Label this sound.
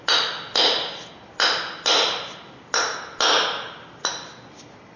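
hammer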